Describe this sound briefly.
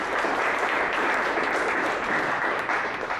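Audience applauding, many hands clapping together.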